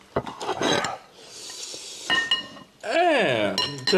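A spoon scraping and scooping food in a glass bowl, with a sharp clink against the bowl a little past two seconds in. Over the last second or so a voice calls out with its pitch swinging up and down.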